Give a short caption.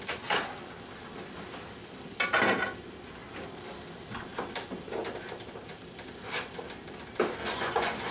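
Wooden interior sash stops being pried and pulled off the side jambs of a wood window frame: a string of irregular knocks, clicks and scrapes of wood on wood.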